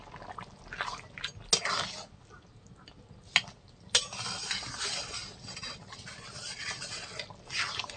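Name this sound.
cooking pot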